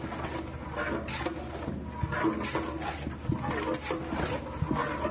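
Long flat iron paddle stirring and turning marinated raw meat in a large aluminium cooking pot: repeated uneven wet squelching and scraping strokes.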